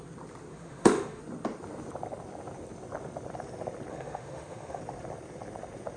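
Rice boiling hard in salted water in a stainless steel pot, a steady bubbling with small pops throughout. One sharp tap about a second in is the loudest sound.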